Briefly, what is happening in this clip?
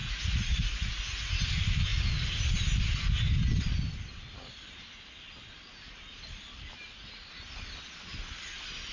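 A large flock of songbirds chattering and calling all at once, a dense, continuous mass of overlapping chirps.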